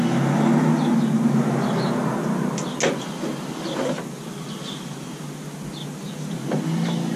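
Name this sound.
motor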